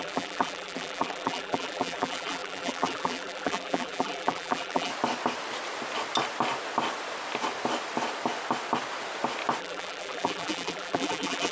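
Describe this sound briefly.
A wooden graphite pencil scratches across paper in many short strokes, drawing and shading.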